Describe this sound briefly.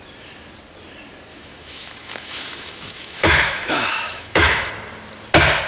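Overstrikes of a Fiskars 28-inch chopping axe: the axe's handle behind the head slams against the trunk of a dead sugar maple in sharp wooden whacks.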